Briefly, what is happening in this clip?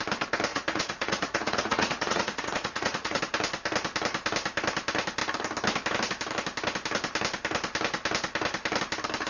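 Leather speed bag punched in fast combinations, rattling continuously against its wooden rebound board in a rapid machine-gun-like drumming.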